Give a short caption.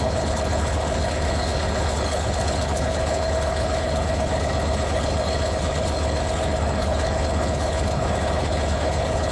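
Class 158 diesel multiple unit's underfloor diesel engines running as the train moves slowly through the station.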